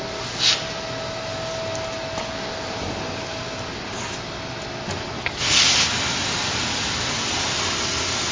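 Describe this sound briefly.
Steady mechanical running noise with a low hum and a steady whine.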